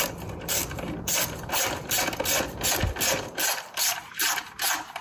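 Hand ratchet wrench worked back and forth to tighten bolts, its pawl rasping on each return stroke about three times a second.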